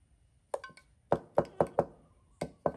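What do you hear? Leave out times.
A plastic formula scoop knocking against a plastic baby bottle as milk powder is spooned in.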